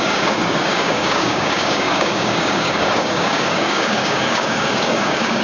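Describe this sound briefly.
A firewood processing machine running with a steady, loud mechanical clatter, with a few short knocks.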